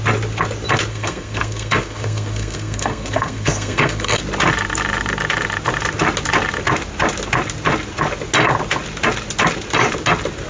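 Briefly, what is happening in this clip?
Stone pestle pounding in a stone mortar.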